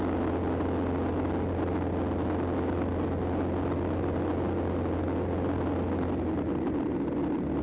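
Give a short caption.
Light single-engine airplane's piston engine and propeller heard from inside the cabin.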